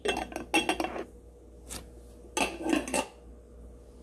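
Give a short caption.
A glass jar and dishes clinking and clattering as they are handled, in three short clusters.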